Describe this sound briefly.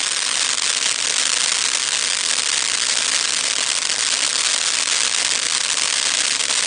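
Firework fountain hissing as it sprays sparks.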